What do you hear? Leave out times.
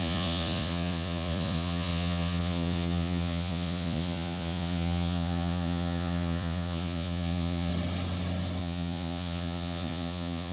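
Kubota DC-70 combine harvester cutting and threshing rice.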